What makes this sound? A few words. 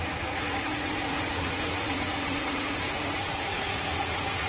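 band saw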